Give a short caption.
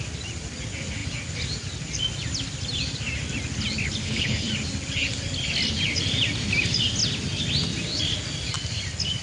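Indian ringneck parakeets chirping in many short, high calls over a low outdoor rumble.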